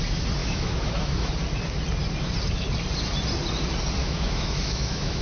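Steady low rumble on board a river ferry under way on the Danube, with one sharp click just after the start and a few faint high chirps.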